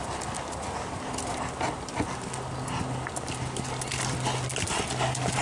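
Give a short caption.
Hoofbeats of a ridden Belgian Warmblood gelding on a sand arena.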